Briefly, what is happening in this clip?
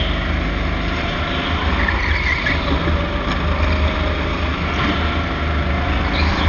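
Go-kart driven hard around a track, heard from the driver's seat: a steady rush of motor and road noise, with a motor note that rises and falls as the kart speeds up and slows for the corners.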